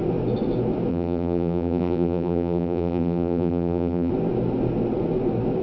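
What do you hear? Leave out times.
Steady low mechanical hum of room background noise.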